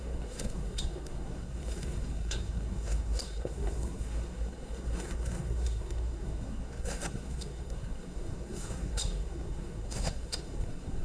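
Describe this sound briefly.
Carving knife cutting into a jelutong block.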